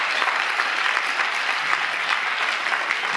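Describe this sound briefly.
Audience applauding, many people clapping at once.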